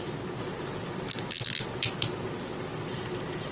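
A strip of paper rustling against fingers as it is wound onto a paper-bead roller, in a few short crisp bursts around the middle, over quiet room tone.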